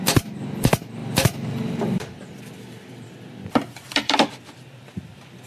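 Pneumatic nail gun firing three times about half a second apart, each shot a sharp double crack, driving nails into a timber frame. Around three and a half seconds in, a few softer wooden knocks as boards are set down on a wooden tabletop.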